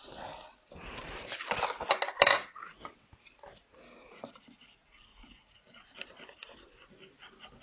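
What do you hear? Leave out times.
Paper and greyboard being handled and smoothed by hand on a cutting mat, with rustling and rubbing bursts. Scattered light taps and clicks run through it.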